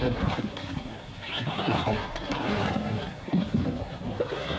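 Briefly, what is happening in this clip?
Sea water slapping and sloshing against the hull of a small boat, with uneven low thumps and wind buffeting the microphone.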